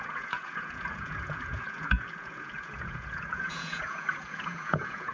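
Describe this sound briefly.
Underwater scuba-diving sound: steady bubbling and hiss from divers' regulators.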